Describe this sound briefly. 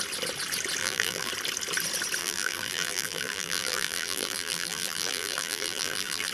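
Running water trickling and splashing steadily, a bright, even splashing with no pauses.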